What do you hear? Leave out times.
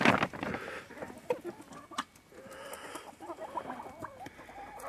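A flock of backyard chickens clucking while they feed.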